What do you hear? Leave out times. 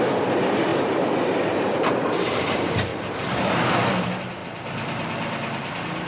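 Fire engine running under way, a dense rushing engine and road noise.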